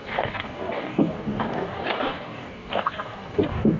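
Dugout canoe being paddled with a long wooden paddle: irregular splashes of the blade in the water, with a few dull knocks about a second in and near the end.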